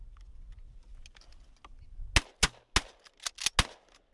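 Rapid volley of about six shotgun shots within a second and a half, at ducks passing over the blind; among them are a hunter's first shots with newly loaded shells, which his semi-automatic shotgun cycles without trouble.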